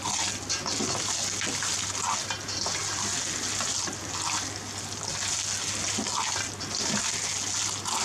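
Hands kneading a moist, buttery yeast dough in a stainless-steel bowl: irregular wet squelches and slaps, roughly one a second.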